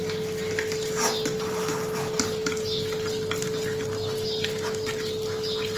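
A metal fork stirring flour and boiling water into a thick dough in a ceramic bowl, with soft scattered clicks and scrapes against the bowl, over a steady hum.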